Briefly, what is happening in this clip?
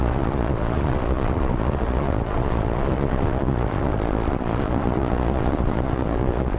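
Steady rush of tyre and wind noise from a car driving, deep and even, with no change in level.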